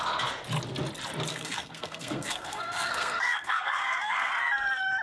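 Chickens clucking, with a rooster crowing in the second half, over the hiss of milk squirting into a steel pail as a cow is hand-milked.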